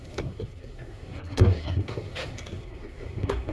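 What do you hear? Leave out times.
Drawers of a Homak steel tool chest being slid open and shut.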